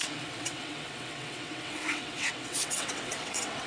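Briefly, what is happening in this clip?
Scattered light clicks and taps of a pencil, protractor and ruler handled on paper.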